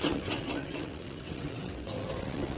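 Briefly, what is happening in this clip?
Diesel tractor engine idling steadily.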